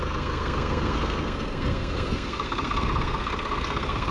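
Three-cylinder diesel engine of a Swaraj 855 tractor running steadily, with a deep rumble and an even, rapid firing beat.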